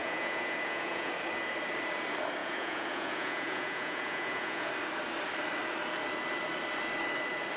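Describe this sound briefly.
LL-283 (Q5) robot vacuum cleaner running: a steady whir with a thin, high-pitched whine on top.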